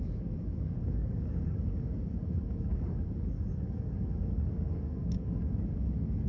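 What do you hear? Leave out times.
Steady roar of airflow and engines inside the cabin of an Airbus A320 on approach with its flaps extended.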